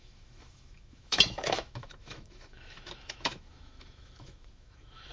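Clicks, knocks and rattles of hands working wires and terminals inside a plastic fence-charger case. A cluster of sharp clicks comes about one and a half seconds in, then lighter scattered clicks, and a brief soft rustle near the end.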